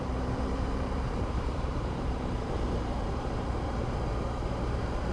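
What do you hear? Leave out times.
BMW R1250 GS Adventure's boxer-twin engine pulling on the road, heard under heavy wind rumble on the microphone.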